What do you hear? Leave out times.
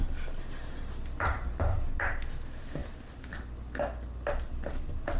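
A spoon stirring a thick, sticky mixture in a glass measuring cup, knocking and scraping against the glass in irregular clicks, a few of them sharper than the rest.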